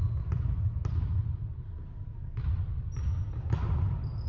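A ball thudding on a hardwood gym floor about six times at uneven intervals, each thud echoing in the hall, with a few short sneaker squeaks and a steady low rumble underneath.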